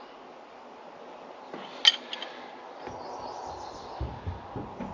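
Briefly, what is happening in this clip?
Small birds chirping in short runs over a quiet outdoor background.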